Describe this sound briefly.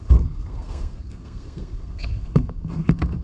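Fishing rods being handled and set into the rod holders on a boat: a scattered series of knocks and clunks, two of them louder, over wind rumbling on the microphone.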